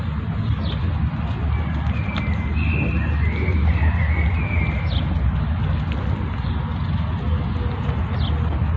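Small birds chirping now and then, short high calls every few seconds with a brief twittering run about one and a half to four and a half seconds in, over a steady low rumble.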